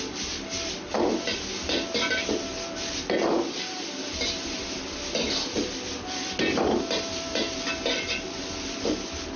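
Metal ladle scraping and clanking against a wok as julienned bamboo shoots stir-fry in oil, sizzling steadily, with louder clanks every couple of seconds. The shoots are being tossed until they are coated all over with oil.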